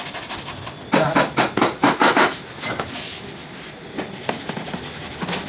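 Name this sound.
woodwork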